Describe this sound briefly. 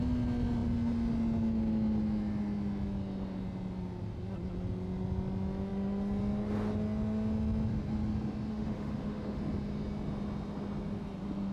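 Honda CBR600RR's inline-four engine running at a steady cruise under wind noise.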